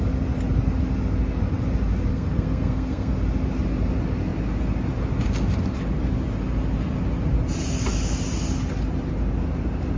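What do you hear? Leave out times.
Car engine running steadily with a low rumble and a constant hum.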